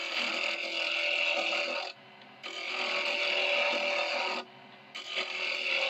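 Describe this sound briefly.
Hand-held lathe chisel cutting a spinning wooden ring blank: a brief touch.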